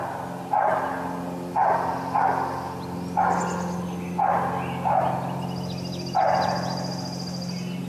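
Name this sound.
animal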